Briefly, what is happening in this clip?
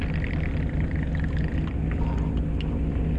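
Fishing boat's engine running steadily with a low, even rumble, a few light clicks over it.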